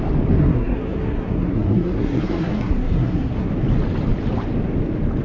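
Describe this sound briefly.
Small waves washing up a sandy beach over a steady low rumble.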